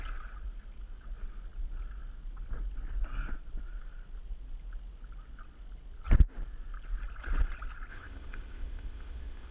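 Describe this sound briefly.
Water splashing and sloshing at a small boat's side as a hooked tusk is handled at the surface, over a steady low rumble.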